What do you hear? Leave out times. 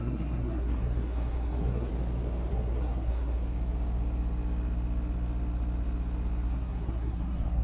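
Outdoor air-conditioning condensing unit of an R-410A system running: a steady compressor hum with the condenser fan.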